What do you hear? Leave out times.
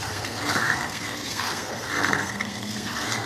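A ladle stirs milk and sugar in a nonstick wok, scraping around the pan bottom in repeated strokes.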